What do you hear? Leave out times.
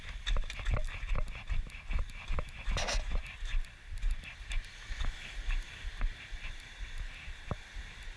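Footsteps crunching on a pebble beach.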